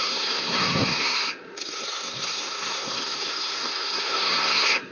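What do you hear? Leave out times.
Turning tool cutting into wood spinning on a lathe: a steady scraping hiss broken by frequent short gaps.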